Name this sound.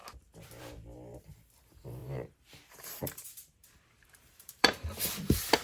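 dog food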